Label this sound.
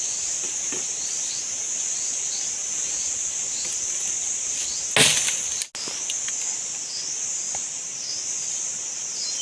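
machete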